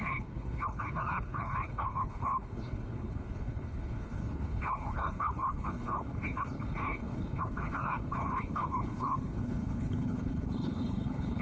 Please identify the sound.
Speech > Solo speech
Giao Mẫu Đơn Bao Ngọt Bán Xổ.
Man sell strawberry say 'Giao mẫu đơn bao ngọt, bán xổ. Một ký 50 ngàn. Dâu tây Đà Lạt mới hái, bao ngon bao ngọt'. Record use iPhone 7 Plus 2025.01.03 17:12
business, male, man, sell, strawberry, voice